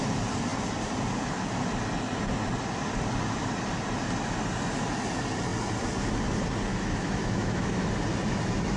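Steady road noise heard inside a car's cabin while driving on a snow-covered road: tyre and engine rumble with a constant hiss, growing a little louder near the end.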